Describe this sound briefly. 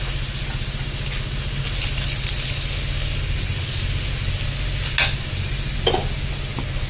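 Oiled spinach paratha frying on a hot iron tawa: a soft, steady sizzle with light crackling. A few sharp clicks cut through it.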